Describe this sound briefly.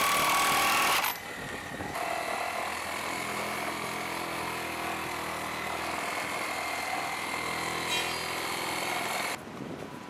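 Cordless drill running hard, driving screws into new pressure-treated deck boards.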